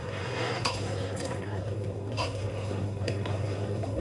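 Lemon juice dripping from a hand-held lemon squeezer into a bowl of mashed avocado, with a few short clicks as the squeezer is pressed.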